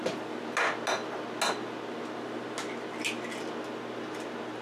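An egg being tapped against the edge of a dish to crack it: three sharp knocks about a second in, then a couple of faint clicks.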